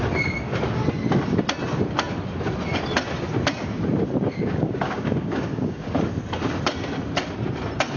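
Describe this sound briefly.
Freight cars rolling past at speed, their steel wheels clacking over the rail joints in a steady stream of knocks and rattles, with a few brief high squeals from the wheels.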